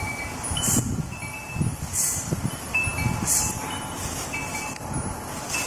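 Chimes ringing, several overlapping tones at different pitches, over the rustle and soft thuds of bare feet stepping and turning in dry fallen leaves.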